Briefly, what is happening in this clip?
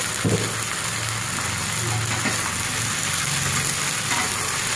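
Tomatoes and chillies frying in hot oil in a wok.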